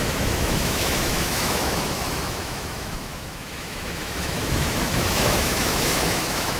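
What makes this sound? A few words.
sea waves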